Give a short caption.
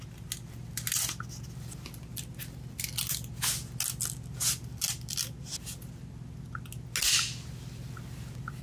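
Sharp snaps and cracks from thin fiberglass skins being flexed and peeled off 3D-printed molds, about a dozen spread out.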